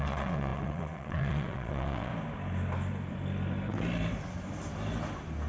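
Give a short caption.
An off-road jeep's engine revving, its pitch rising and dropping again and again as the throttle is opened and eased.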